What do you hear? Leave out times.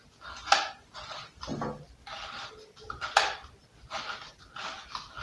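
Recoil starter of a Subaru lawnmower engine being turned by hand in its plastic housing: irregular small clicks and rattles of the pulley and its ratchet pawls, with a handful of louder knocks.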